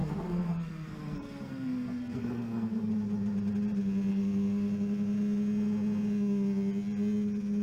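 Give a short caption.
Honda NSR50's small two-stroke single-cylinder engine running hard at high revs on track, heard from on board.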